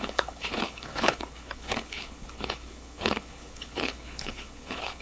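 Kettle-style potato chips being chewed: crisp, irregular crunches about every half second.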